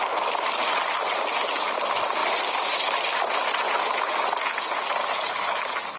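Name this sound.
water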